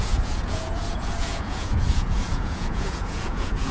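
Blue paper shop towel rubbed quickly back and forth over the van's metal roof, about four to five scrubbing strokes a second.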